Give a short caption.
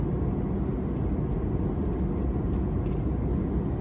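Steady cabin roar of an Airbus A321-211 in descent: engine and airflow noise heavy in the low end.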